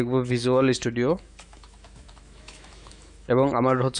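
A man speaking, with a pause of about two seconds in the middle. In the pause, faint computer-keyboard typing: a short run of key clicks as a search word is typed.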